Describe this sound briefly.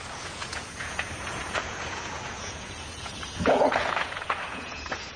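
An animal calling over a steady outdoor background hiss with scattered light clicks.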